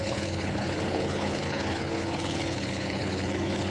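Racing lobster boat's inboard engine running hard at speed, a loud steady drone whose pitch drifts slightly lower, over the rush of the hull through the water.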